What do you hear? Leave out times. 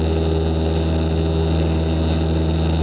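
Cessna 172 Skyhawk's four-cylinder piston engine and propeller droning steadily at climb power, heard inside the cockpit.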